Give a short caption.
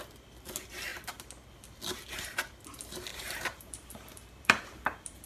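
Chef's knife slicing sweet peppers on a wooden cutting board: faint, irregular cuts and taps of the blade on the board.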